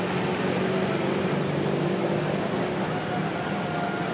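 Steady city traffic noise with a low, even engine hum under it.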